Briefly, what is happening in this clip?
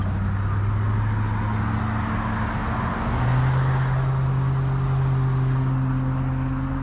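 A heavy truck's diesel engine running with a deep steady drone that shifts pitch a couple of times, while cars pass on the interstate close by with swells of tyre and engine noise.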